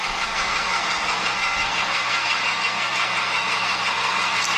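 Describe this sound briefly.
Metal lathe running, its motor and gear train giving a steady whine with several tones.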